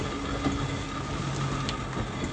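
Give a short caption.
Steady mechanical hum inside the cabin of a wooden sailing lugger, most likely the boat's engine running, with a scattering of sharp knocks.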